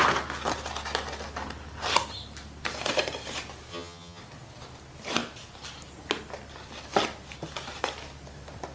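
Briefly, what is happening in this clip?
Sheets of cardstock being handled, folded and pressed together: rustling, scraping and light taps of paper.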